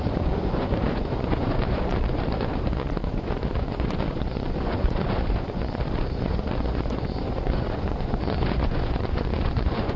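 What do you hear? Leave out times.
Heavy wind buffeting the microphone at an open window of a moving train, over the rumble of the coaches running on the rails.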